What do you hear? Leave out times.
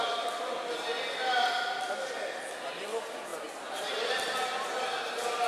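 Raised voices from spectators and coaches calling out during a judo bout, no clear words, going on throughout.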